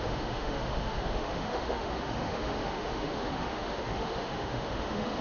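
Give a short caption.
Shallow river water rushing and rippling steadily past.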